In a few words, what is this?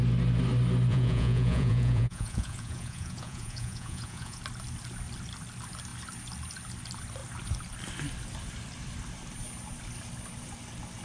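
pond fountain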